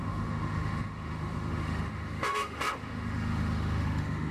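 Diesel engine of a bonneted truck tractor running steadily as it drives past, with two short horn toots about halfway through.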